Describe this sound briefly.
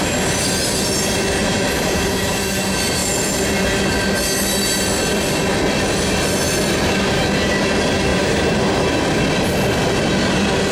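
Loaded freight cars of a rock train rolling steadily past at a grade crossing: a continuous rumble and clatter of steel wheels on the rails, with high-pitched wheel squeal that comes and goes.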